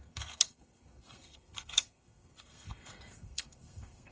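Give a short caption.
A disassembled Sony 800K floppy drive being handled and turned over: a handful of irregular light clicks and taps of its metal frame and plastic parts.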